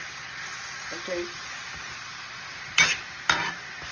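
Mixed vegetables sizzling in hot oil in a frying pan, with two sharp knocks of a metal spoon against the pan about half a second apart near the end.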